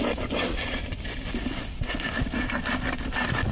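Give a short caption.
Crinkling and rustling of a scorched leaf wrapping being handled.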